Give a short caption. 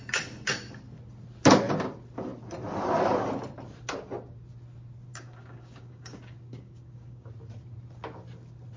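Metal tools and a steel puller knocking and clanking against a metal workbench and CVT pulley, in quick runs of three or four sharp knocks.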